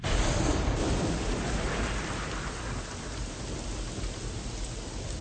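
Heavy rain pouring steadily, opening suddenly with a loud thunderclap and low rumble; the hiss of the rain drops away shortly before the end.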